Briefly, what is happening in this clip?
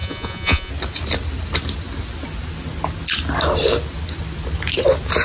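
Close-up chewing of soft sticky rice (ketan) in durian kolak.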